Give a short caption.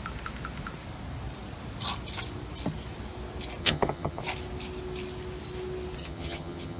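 Insects chirping: a steady high buzz with trains of rapid, evenly spaced chirps that come and go. A few faint clicks and taps.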